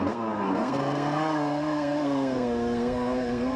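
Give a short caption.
Motocross bike's engine pulling away hard.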